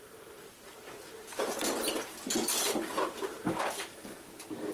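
A caver breathing hard in loud, irregular gasps and grunts of effort while climbing up through boulders, starting about one and a half seconds in.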